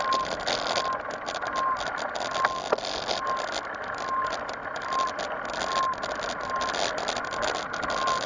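Mountain bike rolling over a dirt trail, heard from a camera mounted on the bike or rider: steady tyre and wind noise with a constant rattle over the rough ground. A short squeak repeats about once a second. Two sharp clicks come about two and a half seconds in.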